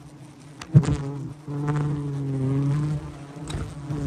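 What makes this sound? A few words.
bees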